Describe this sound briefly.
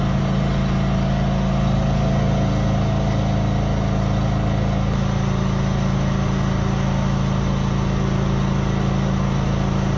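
A bulldozer's diesel engine running steadily at a constant speed.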